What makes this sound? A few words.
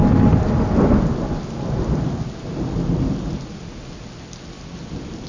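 rumble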